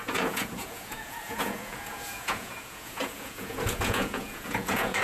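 Sheet-metal outer cover of a microwave oven being slid off its chassis and lifted away: a series of scraping knocks and metal clanks, the loudest two about four and five seconds in.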